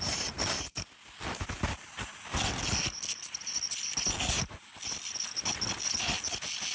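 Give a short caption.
Ultrasonic dental scaler working on a dog's teeth to remove tartar: a high-pitched whine that cuts in and out as the tip touches and leaves the teeth, over scratchy chattering from the tip on the tooth.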